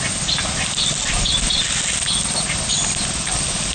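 Outdoor riverbank ambience: a steady low rumble like wind on the microphone, with many short scattered chirps and clicks and a thin, steady high-pitched tone; the sound swells briefly about a second in.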